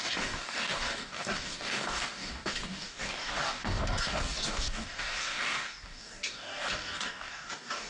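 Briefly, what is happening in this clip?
Handling noises as a tall portable party speaker is carried across gravel and set down in the back of a van: footsteps, scuffs and knocks.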